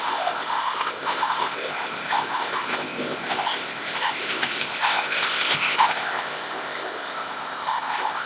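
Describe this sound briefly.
Tri-ang model train, a steam locomotive hauling coaches, running along the track with a steady whirring rattle that grows louder as it comes closer. Small clicks are scattered through it.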